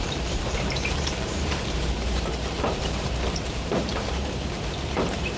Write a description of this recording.
Rain drumming on the roof top of the public toilet in the City park of Maribor. Recorded with Zoom H4